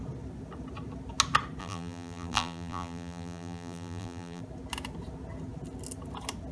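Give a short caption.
Light, scattered clicks and taps of 3D-printed PLA plastic parts being handled and pressed into place on a puzzle box.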